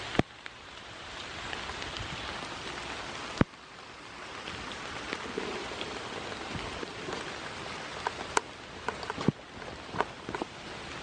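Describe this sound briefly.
Steady rain falling, an even hiss with scattered sharp raindrop taps.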